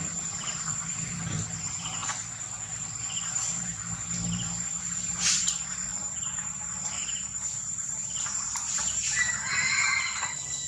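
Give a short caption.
Steady high-pitched insect drone running throughout.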